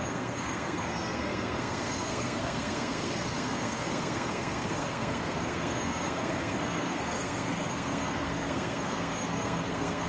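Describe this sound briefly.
Kung Hsing FLL100 blown-film extrusion line running at production: a loud, even machinery noise of motors, air and rollers with faint steady hum tones.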